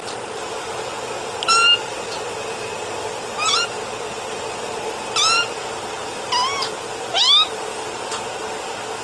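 White Scottish Fold kitten mewing: five short, high-pitched mews a second or two apart, the loudest near the end.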